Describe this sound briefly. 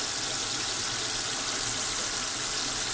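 Flour-coated chicken pieces deep-frying in hot oil in a pan, giving a steady sizzling hiss.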